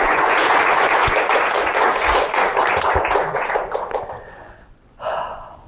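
Audience applause at the end of a talk, fading out about four and a half seconds in. At the start there is a cough close to the microphone.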